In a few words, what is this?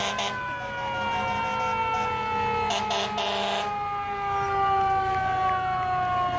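siren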